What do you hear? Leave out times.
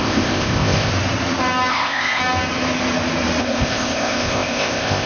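Scania truck's diesel engine running hard under full load as it drags a truck-pulling sled.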